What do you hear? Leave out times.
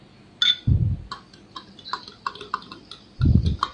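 Metal spoon clinking against a drinking glass while stirring salt into a little 7Up.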